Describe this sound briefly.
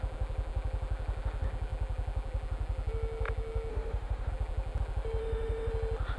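Honda CT125's single-cylinder engine idling with a steady, even putter.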